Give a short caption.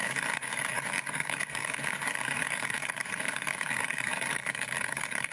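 Heavy rain mixed with hail pelting a car's roof and windscreen, heard from inside the cabin: a dense, steady hiss full of small hits.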